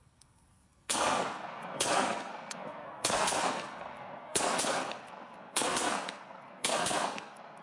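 Beretta 92X Performance 9mm pistol fired in double taps: pairs of shots in quick succession, about one pair a second, starting about a second in, each shot trailing off in a short echo.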